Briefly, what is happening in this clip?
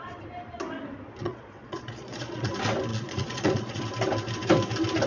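Sewing machine stitching through fabric in two runs.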